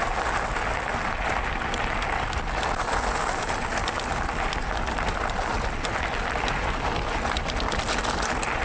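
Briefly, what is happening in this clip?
Mountain bike being ridden on a stone track: a steady rush of tyres on loose gravel and wind buffeting the microphone, with frequent small clicks and rattles of stones and the bike.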